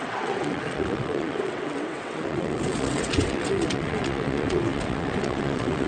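Altambasi pigeons cooing, a run of low warbling coos one after another, with scattered light ticks from about two and a half seconds in.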